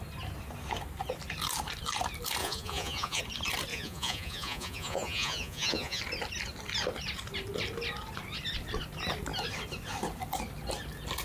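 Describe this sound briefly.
A Belgian Malinois chewing raw carrot pieces.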